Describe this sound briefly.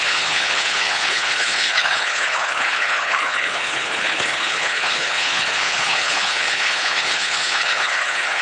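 Plarail E6 Komachi toy train, its motor swapped for a Tamiya Ultra-Dash motor, running steadily round a plastic track.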